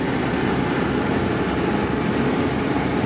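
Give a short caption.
New Holland combine harvester running steadily as it cuts ripe wheat: engine and harvesting machinery making one continuous mechanical noise.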